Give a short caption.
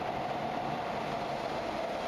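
Athens Metro electric train running into an underground station, with a loud rumble of wheels on rail. Over it, the whine of the traction motors falls slowly and steadily in pitch as the train slows.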